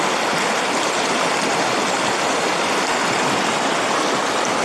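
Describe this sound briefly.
Shallow mountain river rushing over stones, a steady even rush of water.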